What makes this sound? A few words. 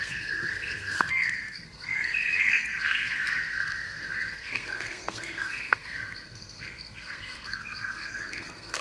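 water splashing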